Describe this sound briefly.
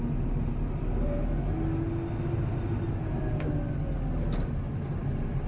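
Kubota M7060 tractor's four-cylinder diesel engine running, heard from inside the cab, a steady low rumble whose pitch falls and rises several times as the tractor slows and speeds up while plowing. A few sharp clicks are heard along the way.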